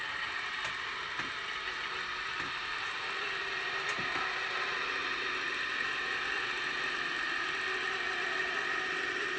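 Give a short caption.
HO-scale Walthers powered crane running forward under DCC control, its small electric motor and gearing giving a steady whir, with a few faint clicks as the cars roll along the track.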